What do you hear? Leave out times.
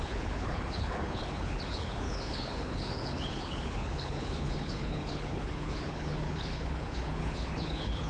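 Many small songbirds chirping and whistling: quick short calls, with a few longer gliding whistles, over a low steady rumble.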